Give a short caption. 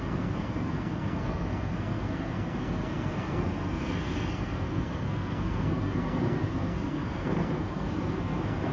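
Steady rumble and hum inside a carriage of the Sunrise Express sleeper train, with no speech.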